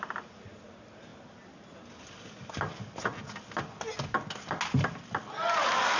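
A table tennis rally: a quick run of sharp clicks as the plastic ball strikes the rackets and the table several times a second. Crowd applause breaks out near the end as the point is won.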